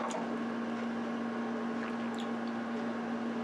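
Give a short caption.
Steady background hum with one fixed low tone, over even room noise.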